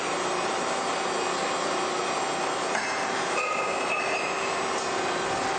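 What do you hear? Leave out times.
Selco 2R1275 two-ram baler running: a loud, steady mechanical din from its hydraulic power unit and conveyor, with a steady hum and scattered knocks and rattles.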